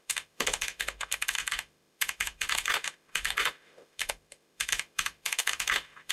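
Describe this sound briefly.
Typing on a 60% mechanical keyboard fitted with Kailh Speed Gold clicky switches on a brass plate in an aluminum case, with GMK keycaps: sharp key clicks in quick runs broken by short pauses.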